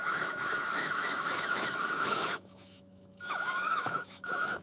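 Axial Wraith RC truck's electric motor and drivetrain running at low speed, a steady high whine over gear noise; it cuts out for about a second midway and then starts again.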